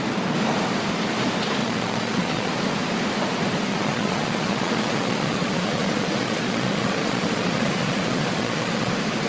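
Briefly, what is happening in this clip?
Ashross RUMig rail car unloader handling coal.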